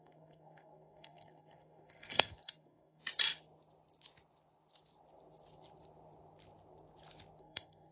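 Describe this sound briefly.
Glossy slime being stretched and squeezed by hand, giving sharp sticky pops and crackles.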